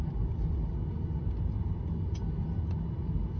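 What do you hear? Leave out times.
Steady low rumble inside the passenger cabin of a Boeing 737-800 on the ground after landing, with a few faint clicks.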